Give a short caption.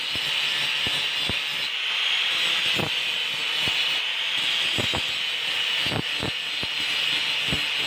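Light clicking and handling as a disc is fitted to a handheld angle grinder.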